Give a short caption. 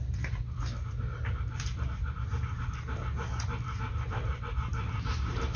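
Litter of newborn golden retriever puppies nursing, making a faint, fast, rhythmic suckling-and-breathing sound with scattered small clicks.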